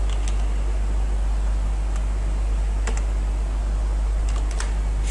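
Computer keyboard keystrokes: a few separate clicks about a second apart while a word is typed, over a steady low hum.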